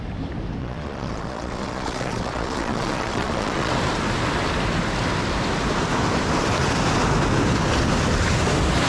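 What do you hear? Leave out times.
Ocean water washing and splashing close to the microphone, with wind buffeting it. The wash swells louder a few times.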